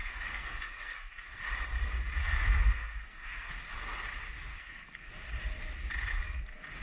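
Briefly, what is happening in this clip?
Skis hissing and scraping over packed snow on a fast downhill run. Wind buffets the camera's microphone with low rumbling gusts, loudest several times.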